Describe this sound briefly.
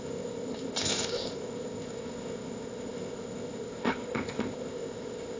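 Honeybee swarm buzzing in a steady hum, with scattered sharp clicks and knocks.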